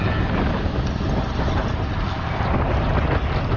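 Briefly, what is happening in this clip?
Steady wind rush on the microphone of a bicycle-mounted action camera while riding at speed.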